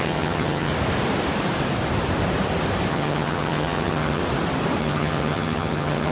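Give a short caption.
Steady rush of ocean surf breaking on rocks, mixed with a waterfall spilling down the cliff.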